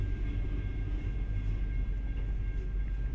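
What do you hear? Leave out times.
Freight train cars rolling past: a steady low rumble of wheels on rail, with a faint steady high whine above it. Heard from inside a car.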